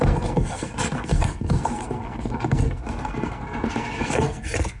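A tight-fitting box lid being worked loose and pulled off by hand: rubbing and scraping with several light knocks and taps, the sharpest about four and a half seconds in.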